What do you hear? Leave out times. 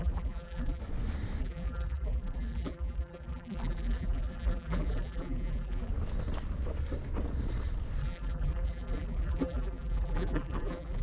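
Wind buffeting the microphone with a steady low rumble, over the frequent rattles and knocks of a mountain bike riding over rough trail.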